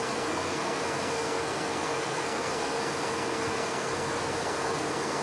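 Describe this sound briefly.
Harrier jump jet's Rolls-Royce Pegasus turbofan heard from inside the cockpit in flight.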